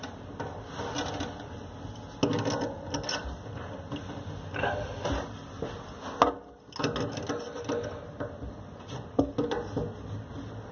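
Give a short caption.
Metal nuts and fittings being handled, threaded and tightened onto the mounting studs of a kitchen mixer tap from beneath the counter: irregular small clicks, scrapes and rattles, with a couple of louder knocks.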